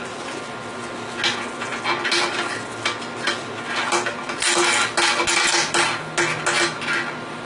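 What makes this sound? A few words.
hammer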